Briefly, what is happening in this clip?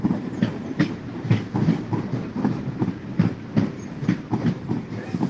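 EMU electric local train rolling slowly past.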